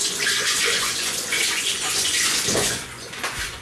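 Kitchen tap running, with water flowing over a hand being rinsed under it: a steady noisy hiss of water.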